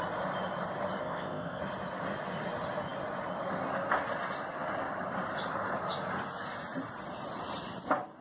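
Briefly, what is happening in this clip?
Heavy earthmoving machinery at work: a large hydraulic excavator's diesel engine running with a steady, noisy rumble.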